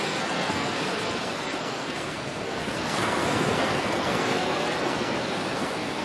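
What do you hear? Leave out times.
Ocean waves breaking over a steady wash of surf.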